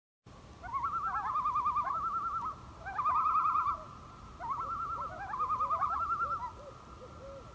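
Common loon tremolo: a rapidly wavering, laughing call repeated in four phrases, with a fainter, lower wavering call beneath it.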